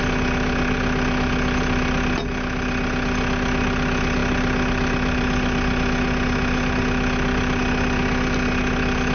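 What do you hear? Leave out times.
Caterpillar 262 skid loader's diesel engine idling steadily.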